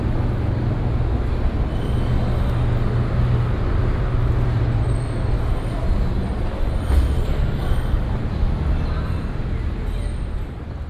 員林電影城, Yuanlin City - Walking in the mall
Walking in the mall, In the alley
Changhua County, Taiwan, 18 March